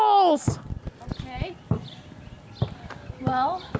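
A loud yell that falls in pitch as a basketball is shot at the hoop, then the ball bouncing a few times on the concrete driveway. A brief voice sound comes again near the end.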